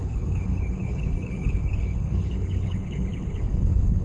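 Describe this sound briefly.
Steady low outdoor rumble beside a pond.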